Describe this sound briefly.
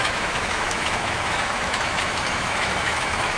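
Model railroad freight cars rolling past, faint: a soft rolling hiss with many small irregular clicks from the wheels on the track.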